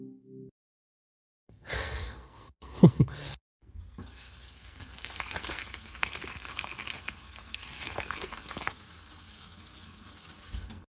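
A tap runs into a bathroom washbasin for about seven seconds, with splashing as water is scooped over the face, and shuts off abruptly near the end. Before the water starts there are two brief sounds, the louder a short sharp one about three seconds in.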